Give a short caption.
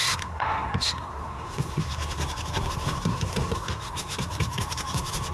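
Car-interior detailing sounds.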